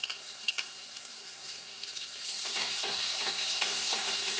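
Ground dried-chilli paste dropping into hot oil and fried spice paste in an aluminium wok, sizzling, with a few sharp clicks of the spatula against the bowl in the first second. About two and a half seconds in, the sizzle grows louder as the spatula starts stirring and scraping the paste around the wok.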